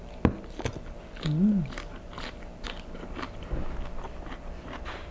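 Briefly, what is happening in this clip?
A person chewing and biting into a meal of fried noodles and rice close to the microphone, with crunching and wet mouth clicks throughout.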